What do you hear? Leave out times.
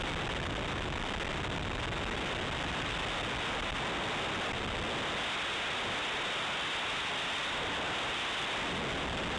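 Freefall wind rushing over the camera's microphone, a steady loud noise.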